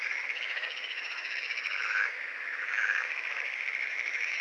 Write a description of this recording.
I went to watch/listen bats over local swamp, but there was another grand chorus - frogs.